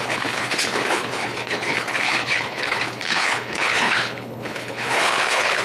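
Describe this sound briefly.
Latex modelling balloons being twisted and handled, the rubber rubbing and crinkling against the hands in irregular spells.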